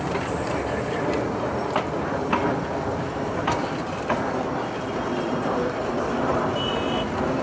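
Darjeeling Himalayan Railway narrow-gauge passenger coaches rolling past at close range: a steady rolling rumble broken by a few sharp clicks from the wheels.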